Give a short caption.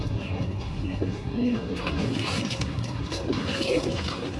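Water trickling and splashing back into a bucket as a pigeon is dipped and washed by hand, with pigeons cooing in short low calls through it.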